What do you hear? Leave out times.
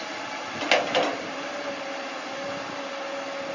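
Long-reach excavator running with a steady whine, and sharp metallic clanks.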